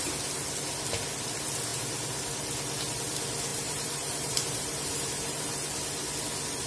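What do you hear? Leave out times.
Diced pumpkin peel and onions frying in hot oil in a pot, a steady sizzle, with a steady low hum underneath and a few faint clicks.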